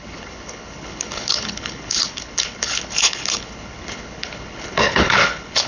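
Foil booster-pack wrapper crinkling and tearing in short bursts as it is opened by hand, the loudest near the end.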